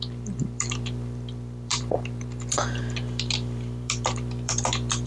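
Computer keyboard keystrokes: scattered clicks with pauses between them, coming faster near the end, over a faint steady low hum.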